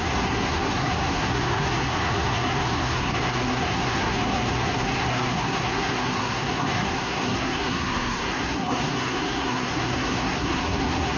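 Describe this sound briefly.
D&S Quicksilver automatic rollover car wash running over a pickup truck: a steady hiss of water spray over a constant machine hum.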